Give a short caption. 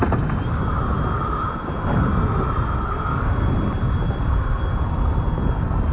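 Wind buffeting the microphone over open sea, a steady low rumble.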